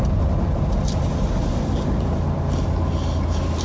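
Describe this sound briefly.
Car cabin noise as the car slows to a stop in traffic.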